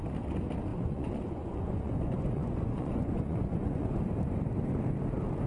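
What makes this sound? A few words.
motorcycle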